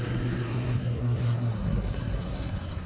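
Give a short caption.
Small propeller plane flying low overhead on its landing approach: a steady low engine-and-propeller hum that grows louder.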